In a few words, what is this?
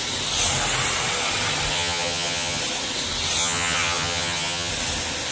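hair dryer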